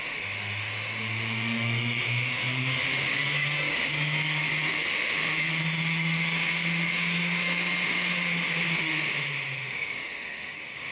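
Second-generation Dodge Ram's Cummins diesel making a full-throttle pull on a chassis dyno. The engine note climbs steadily for about seven seconds, holds near the top, then drops off as the throttle is lifted about nine and a half seconds in, with a strong rushing hiss over it throughout the pull.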